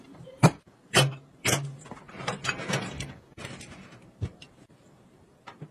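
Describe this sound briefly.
Plastic storage organizers being handled: a run of sharp clicks and knocks, with plastic trays scraping and sliding between them.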